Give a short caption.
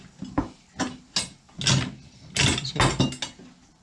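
Metal spreader parts knocking and clattering as a bolt is worked through the lined-up holes of the cross brace and hitch: a string of short, sharp knocks.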